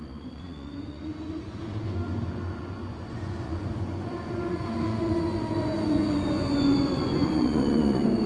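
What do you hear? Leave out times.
Bombardier low-floor tram approaching and running past.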